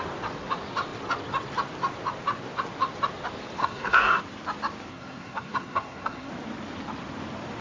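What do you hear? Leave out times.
Chickens.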